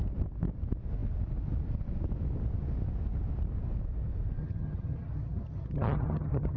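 Wind buffeting the camera microphone of a paraglider in flight: a steady, low, rumbling rush of air, with a brief louder, brighter rush near the end.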